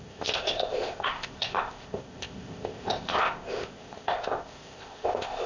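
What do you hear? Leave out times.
Metal burner parts (steel tubes, small metal cups and brass nuts) being picked up, slotted into a steel plate and set down on a wooden bench: irregular clinks and knocks throughout.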